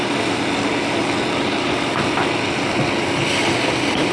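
Sliced onions and chopped garlic sizzling steadily in melted butter in a frying pan over low heat, with a couple of light clicks near the middle and the end.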